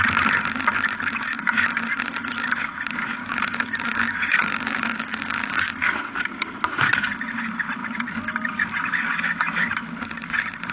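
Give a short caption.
A bicycle in motion, heard through a camera mounted on the bike beside the front tyre: a steady rushing noise of riding, broken often by short, sharp knocks and rattles as the bike goes over bumps on road, grass and path.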